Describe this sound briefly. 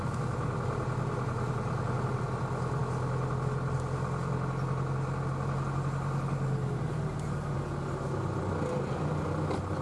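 Tractor engine running under way, heard from inside its cab.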